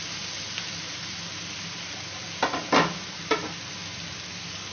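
Chopped onions sizzling steadily as they sauté in mustard oil in a kadai, stirred with a wooden spatula. Three sharp knocks about halfway through, the spatula striking the pan.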